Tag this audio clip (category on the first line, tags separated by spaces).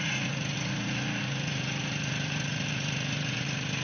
Sound effects > Other mechanisms, engines, machines
engine motor rev shutoff start